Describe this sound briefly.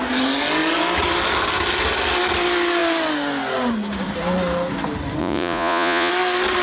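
Drift car with a Toyota 2JZ straight-six engine sliding under power, its revs swinging up and down in repeated sweeps and held steadier in the later part, with tyres squealing through the slides.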